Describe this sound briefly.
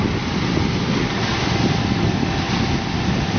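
Outboard engine of a Mercury 350-powered boat running under way, with water rushing along the hull and wind on the microphone.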